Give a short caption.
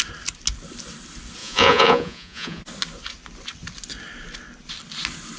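Scattered clicks, taps and a short clatter of small plastic and metal RC parts being handled: the bearings, gears and axle of an RC crawler's portal gearbox being moved from a plastic portal into an aluminum portal housing.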